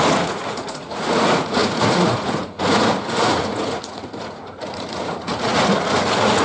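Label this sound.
plastic bag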